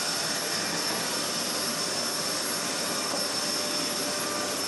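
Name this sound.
vacuum cleaner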